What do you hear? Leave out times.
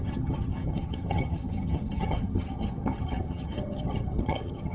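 Stone pestle pounding and grinding coriander seeds and garlic in a volcanic-stone mortar: repeated stone-on-stone knocks and gritty scraping.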